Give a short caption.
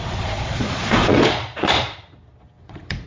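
Milwaukee M12 cordless driver driving screws in short bursts.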